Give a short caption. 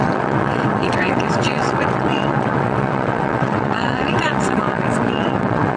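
Steady road and engine noise inside a moving car's cabin, with a baby's short high-pitched coos and squeals a few times.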